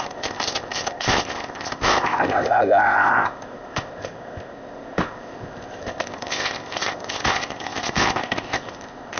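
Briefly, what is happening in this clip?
Foil trading-card pack wrappers being torn open and crinkled by hand, in several bursts of sharp crackling separated by quieter stretches of cards being handled.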